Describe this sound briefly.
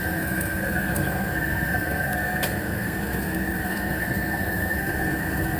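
Small whole fish (mijun) deep-frying in a pan of hot oil: a steady sizzle with scattered fine crackles. A steady high whine runs underneath.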